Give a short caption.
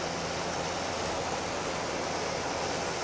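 Cessna 208 Caravan's PT6A turboprop engine and propeller running steadily, heard inside the cockpit on final approach and landing.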